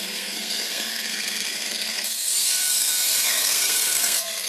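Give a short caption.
Angle grinder with a coarse flap disc grinding a TIG weld bead flush on a cast-aluminium wheel rim. The motor runs steadily, with louder grinding in several stretches as the disc is pressed to the metal.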